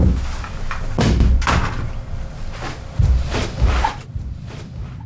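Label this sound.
footsteps and door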